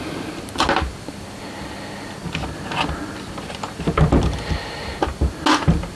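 Small plastic cable connectors being unplugged from the circuit board inside a FrSky Taranis radio transmitter: scattered clicks, with a short run of clicks about half a second in, another about four seconds in, and one sharp click, the loudest, about five and a half seconds in.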